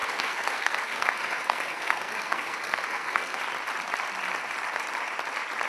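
Live audience applauding at the end of a spoken reading, many hands clapping together at an even level.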